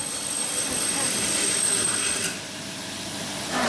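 Workshop machinery running with a steady noise and a thin, high steady whine, getting quieter about two and a half seconds in.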